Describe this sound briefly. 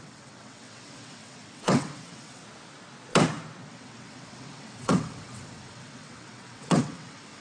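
Shoe heel with a wine bottle's base wedged in it, struck against a wooden post.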